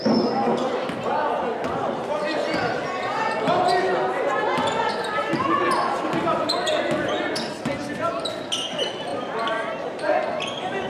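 A basketball bouncing repeatedly on a hardwood gym floor, with indistinct chatter from spectators and players echoing through a large gym.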